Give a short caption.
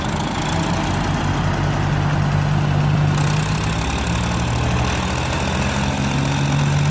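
Fordson Dexta's three-cylinder engine running steadily under load as it drives a bale chopper through the PTO, with the chopper shredding straw over the engine note.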